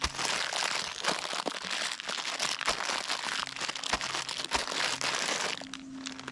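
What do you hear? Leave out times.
Snack packet crinkling and crunchy food being crunched right up at the microphone, ASMR-style.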